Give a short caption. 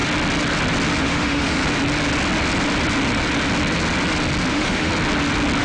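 Syma X5C quadcopter's small motors and propellers running in flight: a steady buzzing whine whose pitch wavers up and down, over a constant hiss of wind.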